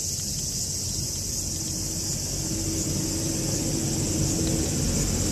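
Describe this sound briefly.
Steady high-pitched chorus of insects, with a low rumble underneath.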